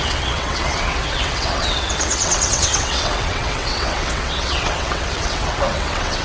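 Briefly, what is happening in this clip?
Steady rushing of water cascading over rocks, with songbirds calling over it.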